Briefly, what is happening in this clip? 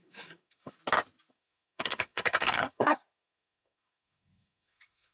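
Wooden mallet knocking on a ratchet pipe-threading die head clamped in a bench vise, in short clusters of quick strikes with pauses between.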